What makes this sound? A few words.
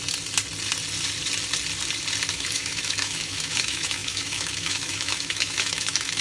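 frying food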